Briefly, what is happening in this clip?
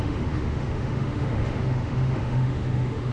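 Mercedes-Benz O405GN² articulated bus's diesel engine running while the bus is under way.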